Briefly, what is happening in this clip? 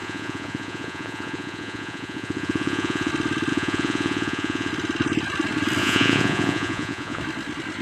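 Dirt bike engine running at low road speed.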